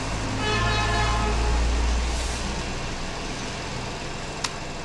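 Road traffic: a heavy vehicle passing with a low rumble that fades after about three seconds, and a vehicle horn sounding for about a second and a half near the start. A single sharp click comes near the end.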